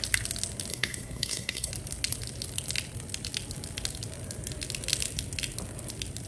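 Pigeons pecking and stepping on a grain-strewn floor: a scatter of quick, light, irregular clicks and rustles, over a faint steady low hum.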